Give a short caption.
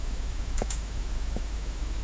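Several faint, spaced computer mouse-button clicks as a file is selected and dragged from one folder window to another.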